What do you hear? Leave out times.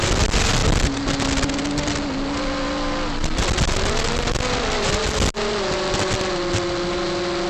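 FPV quadcopter's brushless motors whining, the pitch rising and falling with the throttle through acro manoeuvres, with louder rushing surges on punch-outs.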